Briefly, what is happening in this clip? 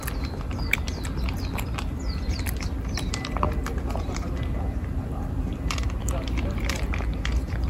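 A cat chewing and licking wet cat food from a plastic bowl: a run of small wet clicks and smacks from its jaws and tongue.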